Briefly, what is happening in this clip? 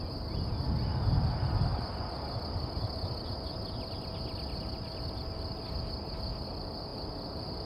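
A steady, high-pitched chorus of insects chirring without a break.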